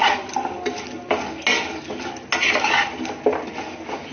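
Wooden spatula scraping and knocking against a nonstick kadai as cauliflower florets are stir-fried over a high flame, in irregular strokes.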